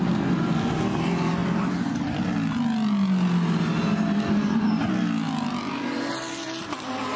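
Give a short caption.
GT3 race cars, among them the Audi R8 LMS EVO II with its V10, running hard through a corner. The engine note climbs and drops back several times as the cars accelerate and upshift, and it falls away on the braking and downshift phases.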